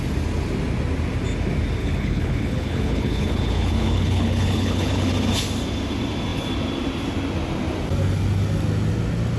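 Low diesel rumble of a coach bus pulling away down the road among other traffic, swelling about four seconds in and again near the end. A short high hiss sounds about halfway through.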